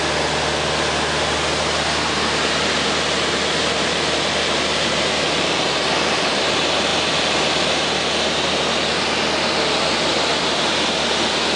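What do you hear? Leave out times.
Cabin noise of a Cessna 152 in flight: its four-cylinder Lycoming engine, propeller and rushing airflow make a steady, even drone with no change in pitch.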